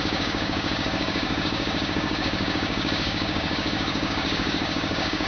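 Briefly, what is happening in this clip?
Engine-driven circular sawmill running steadily while its large circular blade rips a log lengthwise.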